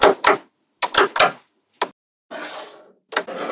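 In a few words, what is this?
magnetic balls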